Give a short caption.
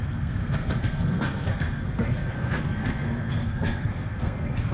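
Passenger train coaches rolling past, their wheels clicking irregularly over the rail joints over a steady low rumble.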